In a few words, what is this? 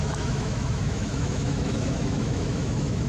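ambient noise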